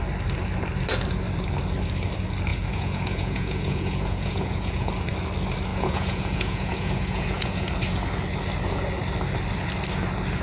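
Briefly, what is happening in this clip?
Cucumber and carrot sticks sizzling in oil in a nonstick frying pan.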